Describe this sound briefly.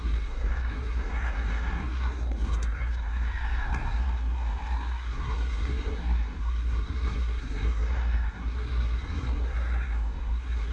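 Toyota JZX100 drifting, heard from inside the cabin: the engine revs up and down under a constant heavy low rumble, and the tyres squeal in wavering, rising and falling tones as the car slides.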